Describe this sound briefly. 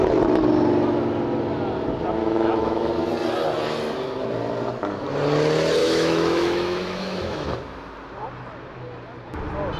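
A series of cars accelerating hard past, one after another, each engine revving up with a rising pitch as it goes by.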